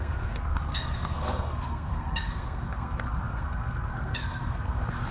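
An emergency-vehicle siren wailing, its pitch rising and falling slowly, over a steady low rumble. A few short high chirps come through about a half, two, and four seconds in.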